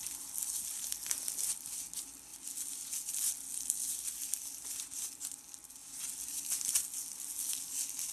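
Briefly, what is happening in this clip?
Crochet hook working stiff, glossy tape yarn in continuous single crochet: a steady stream of small crinkling rustles and light clicks as the yarn is pulled through the stitches.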